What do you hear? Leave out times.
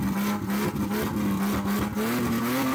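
Isuzu Trooper's engine being revved.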